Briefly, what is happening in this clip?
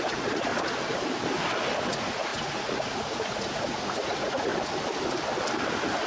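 Steady outdoor rushing of wind and moving water, with faint scattered ticks and clicks.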